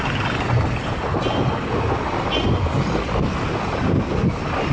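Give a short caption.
Ride noise from a moving motor vehicle on a city street: a steady rumble with wind on the microphone and scattered rattles and knocks.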